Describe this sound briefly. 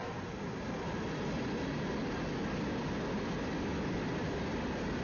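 Diesel freight locomotive air horns sounding a multi-note chord.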